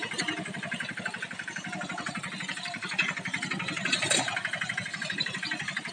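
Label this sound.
tractor engine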